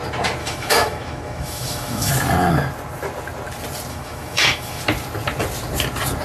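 Two sharp knocks or clicks, a small one about half a second in and a louder one past halfway, like tools or a ruler set down on a hard work surface. Between them comes a brief faint voice-like sound falling in pitch, over a low steady hum.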